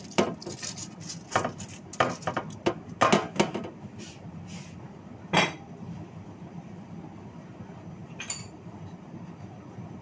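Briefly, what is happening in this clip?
Kitchen handling sounds.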